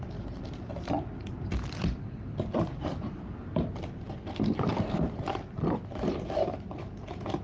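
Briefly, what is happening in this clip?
Cardboard Pokémon Elite Trainer Box being handled and pulled apart: quiet, irregular knocks, scrapes and rustling as the lid and inner box slide and bump.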